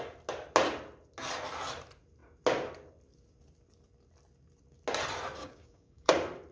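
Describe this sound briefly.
Metal spoon stirring and scraping a thick, mushy jiló and cassava-flour tutu against the sides and bottom of an aluminium pot: a run of short scraping strokes.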